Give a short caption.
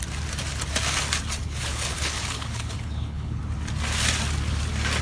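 Dry palm fronds rustling and crackling as they are handled and laid down.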